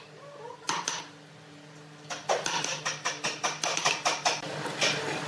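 Wood chisel being struck to chop out a square mortise in a wooden slab. Two sharp knocks come about half a second in, then a quick run of lighter taps, about five a second, from a little before halfway.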